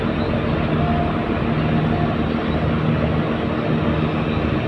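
A fishing boat's diesel engine running steadily, an even low drone with a fast throb underneath.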